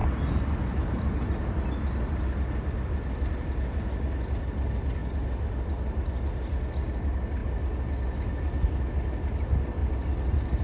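Steady rumble of a train running on the line, with wind buffeting the microphone.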